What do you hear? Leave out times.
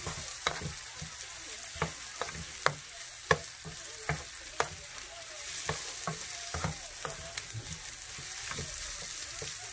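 Sliced onions and garlic sizzling in canola oil in a nonstick frying pan, stirred with a wooden spatula that knocks and scrapes against the pan in frequent, irregular strokes over a steady frying hiss.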